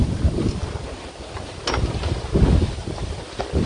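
Wind buffeting the microphone in gusts, with a few short knocks of a metal bicycle frame against a hitch-mounted bike carrier as the bike is lifted onto it, the clearest about two seconds in.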